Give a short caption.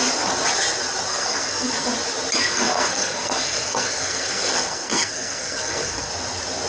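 A metal spatula stirs and scrapes chicken pieces around a metal kadhai while the oil sizzles steadily.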